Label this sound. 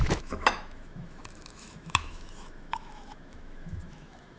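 shaker cup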